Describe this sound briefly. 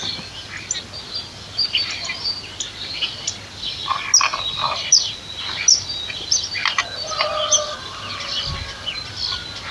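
Small birds chirping and calling.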